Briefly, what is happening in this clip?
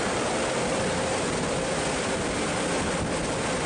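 Mark VII ChoiceWash XT automatic car wash running over a car: a steady rush of spraying water with a steady machine hum underneath.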